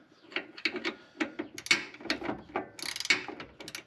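Socket ratchet clicking in short, irregular strokes as a bolt is run in by hand.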